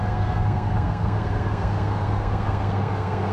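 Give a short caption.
Heavy diesel earthmoving machinery running with a steady deep engine drone.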